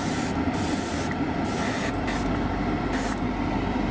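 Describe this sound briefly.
Airbrush spraying primer in light misting passes.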